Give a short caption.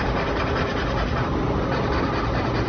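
Paper blending stump rubbing graphite shading on paper: faint, soft scratchy strokes in quick back-and-forth runs.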